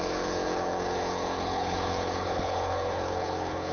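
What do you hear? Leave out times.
A machine running steadily, a constant hum of several steady tones with a slow beat.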